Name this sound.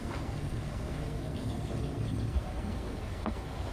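chicken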